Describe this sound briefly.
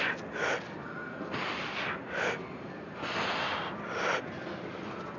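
A man breathing forcefully under the effort of a set of incline dumbbell presses.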